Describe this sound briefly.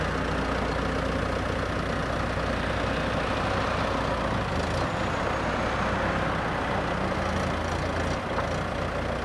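Bobcat S175 skid-steer loader's diesel engine running steadily while the loader arms raise and tip the bucket.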